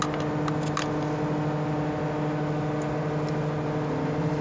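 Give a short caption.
A steady, even hum runs throughout, likely from bench equipment. Scattered light clicks and taps sound over it as a disassembled cooling fan's plastic impeller, its frame and small tools are handled and set down on a rubber work mat.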